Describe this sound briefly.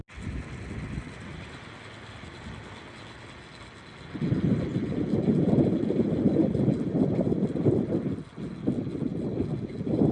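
Gusty wind rushing over the microphone around a spinning wind turbine, swelling and dying away in several gusts, with a faint steady high whine underneath.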